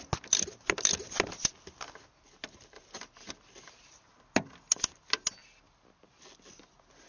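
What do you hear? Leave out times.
Irregular metallic clicking and clinking of a hand tool and nuts as the rear strut's upper mount nuts are threaded onto the body studs and tightened.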